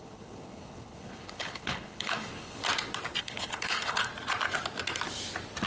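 Hundred-board number tiles clicking and rattling against each other and a clear plastic container as a hand sorts through them, a run of irregular sharp clicks that is densest in the middle, then a tile set down on the board near the end.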